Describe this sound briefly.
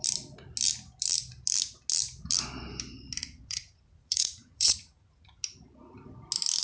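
Front drag knob of a cheap spinning reel being turned by hand.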